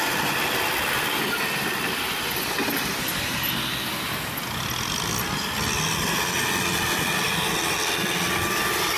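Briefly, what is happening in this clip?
Kubota M6040SU tractor's four-cylinder diesel engine running under load while its front blade pushes dirt, the engine pitch shifting in places.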